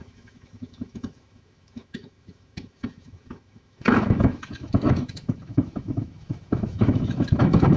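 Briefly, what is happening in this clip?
Small clicks and taps of a screwdriver on the screws inside a Honda distributor.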